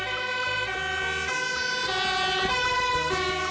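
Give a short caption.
Fire engine sirens sounding as the trucks pull out on an emergency run.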